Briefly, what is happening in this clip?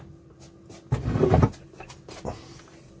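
Small clicks and handling noise from soldering work at a bench.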